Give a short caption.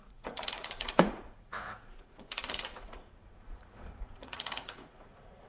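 Socket wrench ratchet clicking in short runs as the strut tower bar's nuts on the strut tops are tightened down to torque, with a few sharper single clicks between the runs.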